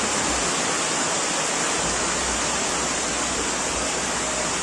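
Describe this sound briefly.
Heavy downpour: a steady, dense rush of rain falling, with water pouring off the roof edges.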